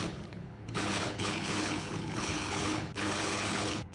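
Stick (electrode) arc welding: the arc's loud hissing crackle, laid down in several stretches with a longer break about half a second in and short breaks near three and four seconds.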